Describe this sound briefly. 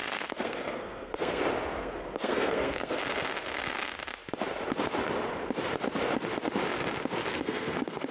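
Professional aerial fireworks in a continuous rapid barrage.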